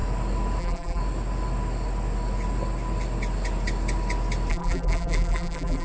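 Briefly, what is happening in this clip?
Spice shaker shaken over a pan of sauce.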